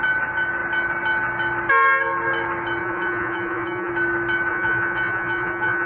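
Diesel freight locomotive's horn giving one short blast about one and a half seconds in, over a steady ringing that repeats at about four strikes a second.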